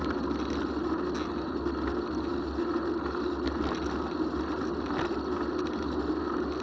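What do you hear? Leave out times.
Steady wind and road noise from a bicycle rolling along a paved bike lane, picked up through a camera mounted on the bike, with a few faint clicks and rattles.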